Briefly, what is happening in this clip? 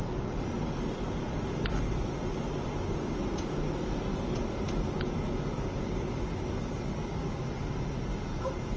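Steady road and engine rumble heard from inside a moving car.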